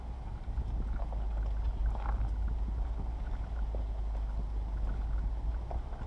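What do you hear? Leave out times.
Vehicle driving slowly up a rough trail over rock and snow: a steady low rumble with wind on the microphone, and scattered crunches and knocks from the tyres on stones and snow.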